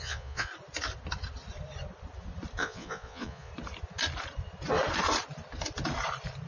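A spoon stirring a thick, creamy salad in a stainless steel bowl: wet scraping with scattered clinks against the metal. There is a sharp clink about two and a half seconds in and another a little over a second later, then a longer scrape about four and a half seconds in.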